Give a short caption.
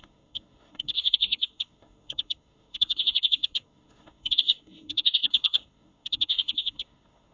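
European greenfinch singing.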